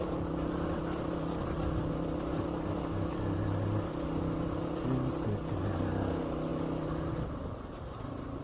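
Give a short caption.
Suzuki DR350 single-cylinder four-stroke trail bike engine running steadily under way.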